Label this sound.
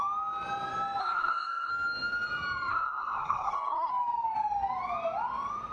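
siren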